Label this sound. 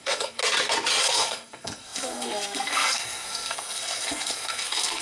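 dishwashing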